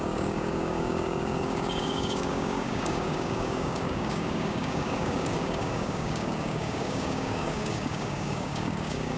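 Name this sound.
motorcycle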